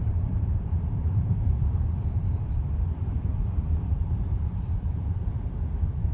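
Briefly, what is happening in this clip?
Road noise of a moving car heard from inside the cabin: a steady low rumble of tyres and engine.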